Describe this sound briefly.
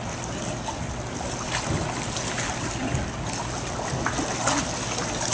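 Bay water sloshing and lapping against the rocks and pier at the waterline over a steady low rumble, with a few sharp knocks or splashes as a dog is worked out of the water beside a ladder.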